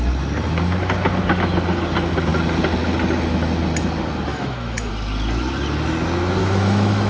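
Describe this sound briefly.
Caterpillar D6R XL bulldozer's diesel engine running steadily as the machine works.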